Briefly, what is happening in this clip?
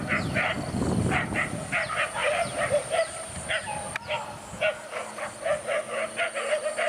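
Several hunting dogs yelping and baying in rapid, overlapping cries.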